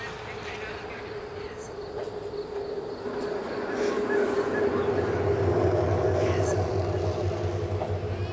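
Ambient soundtrack: a sustained drone of steady low tones that grows louder from about halfway, with indistinct voices mixed in and a burst of hiss near the end.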